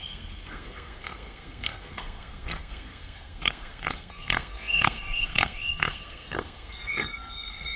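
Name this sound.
pig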